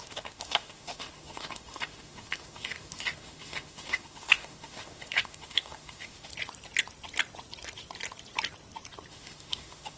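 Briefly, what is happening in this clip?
A dog eating wet seaweed and beef soup from a bowl.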